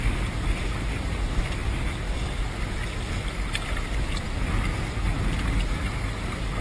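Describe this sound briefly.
Water lapping and sloshing around a float tube, with a low wind rumble on the microphone.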